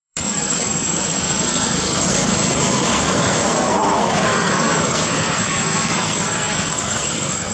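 A propeller aircraft passing overhead: a rushing engine drone swells to its loudest about halfway through and then fades.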